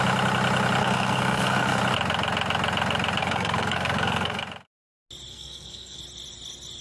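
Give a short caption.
Tractor engine running in several separate stretches that break off abruptly.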